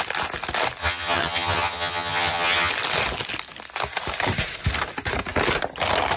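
Paper crinkling and rustling by hand as a rolled-up printed instruction sheet is unrolled and unfolded. There is a quieter moment around the middle, and the loudest rustling comes near the end.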